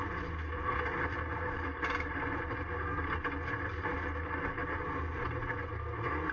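Ford Fiesta Mk7 rallycross car's engine running hard under load, heard from inside the stripped, roll-caged cabin, mixed with loud tyre and road noise. A few sharp clicks and knocks come about two and three seconds in.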